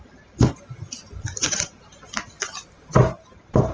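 A deck of tarot cards being cut and handled by hand: a few separate sharp taps and clicks of the cards, the loudest two about three seconds in, with short card rustles between.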